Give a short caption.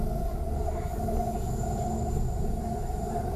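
MTR K-Train metro carriage running through a tunnel, heard from inside the car: a steady rumble of wheels on track with a sustained whine at one pitch above it.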